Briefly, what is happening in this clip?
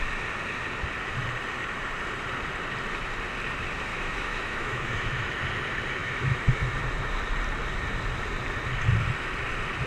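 Whitewater rapids rushing steadily around a kayak, heard from a camera on the boat, with a few dull low thumps now and then from the hull or paddle.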